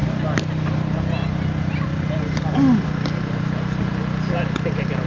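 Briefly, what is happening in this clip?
A footbag kicked back and forth in a net rally.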